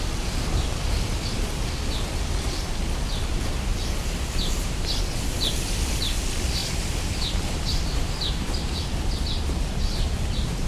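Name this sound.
bird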